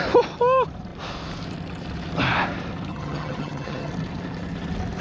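Boat engine running steadily at idle under a wash of wind and water noise, with a short wordless shout from a man near the start.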